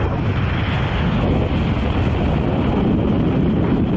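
Loud, steady rush of freefall wind blasting over a skydiver's camera microphone, with no let-up.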